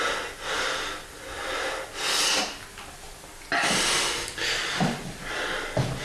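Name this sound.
breathing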